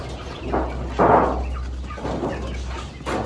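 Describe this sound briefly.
A flock of caged laying quail calling.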